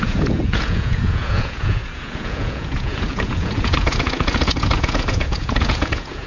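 Mountain bike ridden over rough ground, heard from a GoPro: heavy wind rumble on the microphone with a constant crackle and clatter from the tyres and the bike, easing briefly about one and a half seconds in.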